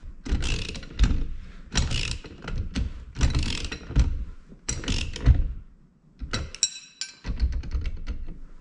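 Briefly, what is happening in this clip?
Hand tools on a Dana 300 transfer case as a twin-stick shifter kit is fitted.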